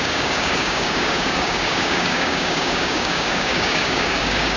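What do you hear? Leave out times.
Steady rushing noise of a river in flood.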